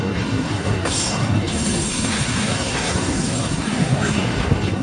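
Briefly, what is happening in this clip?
Loaded well cars of a CSX double-stack intermodal freight train rolling past at a steady pace: a continuous low rumble with sharp clicks from the wheels over the rail joints.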